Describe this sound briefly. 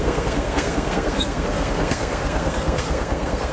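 A large antique engine running with a rapid, steady low beat.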